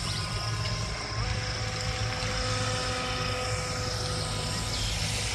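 Proboat Jet Jam 12-inch RC jet boat running flat out across the water: a faint, steady electric motor and jet-pump whine that steps up in pitch about one and a half seconds in.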